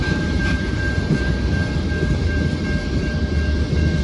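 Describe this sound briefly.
Freight train tank cars rolling past close by: a steady low rumble of wheels on rail with occasional sharp clacks. Two steady high-pitched tones ring over it.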